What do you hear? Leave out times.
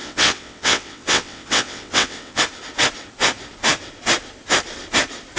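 A woman doing breath of fire.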